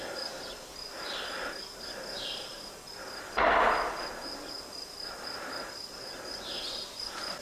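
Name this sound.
birds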